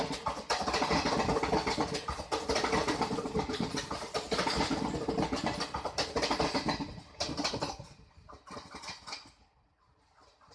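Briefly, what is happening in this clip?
Indian Railways passenger coaches passing close at speed: loud rumble and rattle of wheels on the rails, dipping regularly as each coach goes by.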